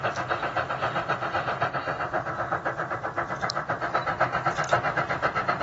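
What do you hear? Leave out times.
Ex-Canadian National 2-6-0 mogul steam locomotive No. 89 working a freight train, its exhaust chuffing in a fast, even beat.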